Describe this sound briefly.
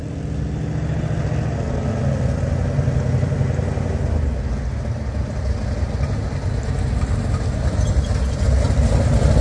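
Car engines running as vehicles move slowly past.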